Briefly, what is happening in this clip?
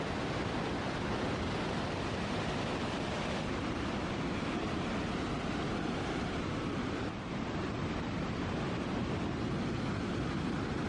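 Elk Falls waterfall and its rapids rushing loudly and steadily, in several cut-together shots.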